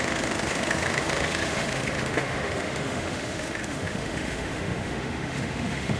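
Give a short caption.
Continuous low rumbling roar of Shinmoedake's erupting ash column.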